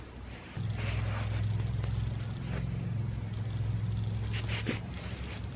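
A low, steady hum starts suddenly about half a second in and keeps going, with faint soft rubbing noises over it.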